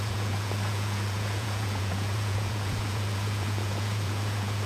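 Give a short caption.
Pontoon boat's outboard motor running steadily at cruise, a constant low drone under the even rush of water and wind.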